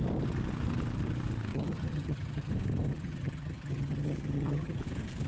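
Uneven low rumble of wind buffeting the camera's microphone, with a few dull thumps.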